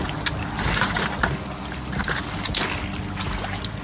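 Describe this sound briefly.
Sheepshead being picked up off a shell-strewn beach and dropped into a plastic bucket of fish: a scattering of sharp knocks and slaps as fish land against the bucket and each other, over a steady low hum.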